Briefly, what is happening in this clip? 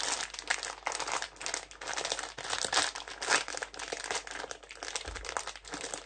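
Clear plastic snack bag crinkling as it is handled and ripped open, with dense, irregular crackles throughout.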